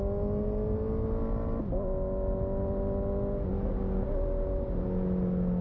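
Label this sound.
motorcycle engine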